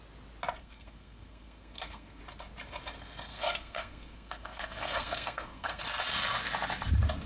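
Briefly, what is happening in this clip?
Small handling sounds of masks being peeled off a plastic model aircraft with metal tweezers: scattered light clicks and scratches.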